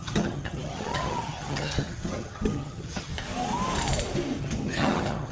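Drywall flat box on an extension handle scraping joint compound over drywall joints, with sharp clicks and knocks from the box and handle.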